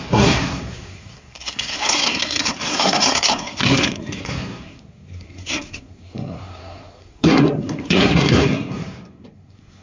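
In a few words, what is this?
footsteps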